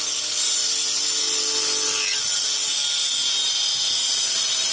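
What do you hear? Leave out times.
Angle grinder fitted with a wood-cutting disc running and cutting through wooden boards, several cuts one after another. The motor's pitch sags as the disc bites into the wood and recovers between cuts, over a steady hissing of the disc in the wood.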